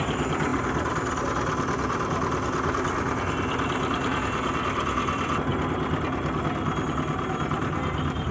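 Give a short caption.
Motor-driven sugarcane juice crusher running steadily, its steel rollers and belt-driven pulley wheel turning with a constant machine hum as cane is crushed.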